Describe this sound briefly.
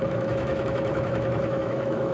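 Bridgeport vertical milling machine running.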